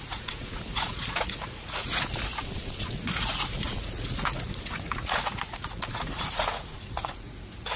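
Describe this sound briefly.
Steady high-pitched drone of cicadas.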